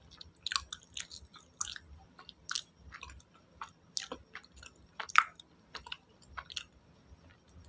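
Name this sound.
chewing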